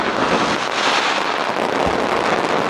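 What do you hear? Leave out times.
Aerial fireworks shells bursting and crackling in a dense, continuous barrage of overlapping bangs, with no let-up.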